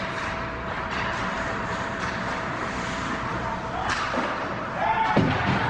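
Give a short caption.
Ice hockey rink sound during a game: a steady wash of noise from the ice and arena.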